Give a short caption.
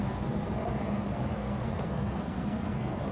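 Steady rush of river current running over shallow rocks, with a faint low hum under it.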